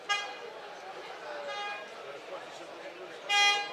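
Short toots of a tractor horn, three in quick succession, the last near the end the loudest and longest, over the steady babble of a large crowd.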